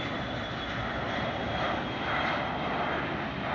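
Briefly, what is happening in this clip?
Dassault Falcon 2000EX business jet's twin Pratt & Whitney Canada PW308C turbofans at takeoff power.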